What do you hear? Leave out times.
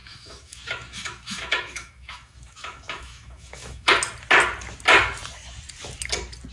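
Soft rustling and small clicks.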